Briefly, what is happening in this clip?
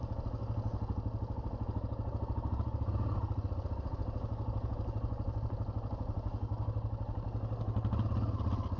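Yamaha XT 600's single-cylinder four-stroke engine running continuously as the motorcycle is ridden along a rough dirt trail, its pitch wavering with the throttle.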